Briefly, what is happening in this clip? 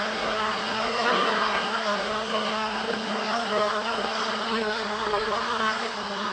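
Small JJRC X1 quadcopter's brushless motors and propellers whining in flight, the pitch rising and falling as the throttle changes.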